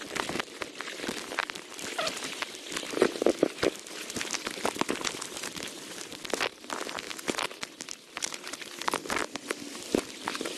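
Footsteps wading through a shallow, fast-flowing brook over an uneven stony bed: irregular splashes and sloshes over the running water.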